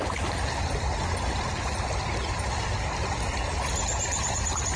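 Steady rushing of a small creek's running water. A faint, thin high tone comes in about four seconds in.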